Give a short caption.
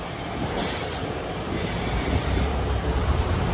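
MAN NG363F articulated bus's diesel engine pulling away from the stop and driving past.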